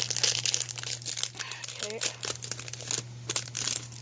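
Foil Pokémon booster pack wrapper being crinkled and torn open by hand: a dense run of crackling rustles that thins out in the last second, over a steady low hum.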